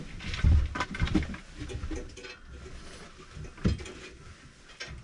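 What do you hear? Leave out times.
Scattered knocks, clicks and rustling of skis, snowboards and passengers shifting in a crowded aerial tram cabin.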